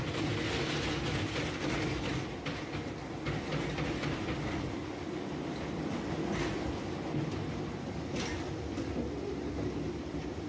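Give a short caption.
Small mine-train ride cars rolling along their track, a loud steady rumble and rattle with a few sharp clacks from the wheels and couplings.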